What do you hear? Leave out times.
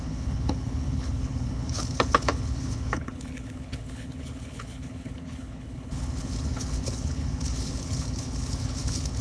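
Plastic bubble wrap, wet with alcohol ink, crinkling and rustling as gloved hands press and wrap it around a tumbler.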